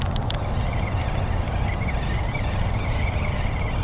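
Fishing reel retrieving a crankbait: a few sharp clicks at the start, then a faint wavering whine from the reel as it is cranked, over a steady low rumble.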